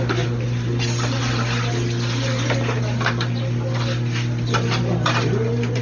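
Dishes being washed by hand in a plastic basin: water sloshing and splashing, with a few short clinks of dishes. A steady low hum runs underneath.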